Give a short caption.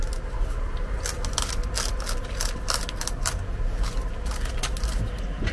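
Spiral rasp tool from a plug-type tyre repair kit being pushed and twisted back and forth in a screw puncture in a camper's tyre tread, widening the hole to take a rubber repair plug: a run of fast, irregular small clicks and scratches.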